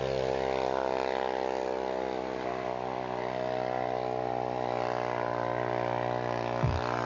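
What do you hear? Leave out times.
Dirt bike engine idling steadily.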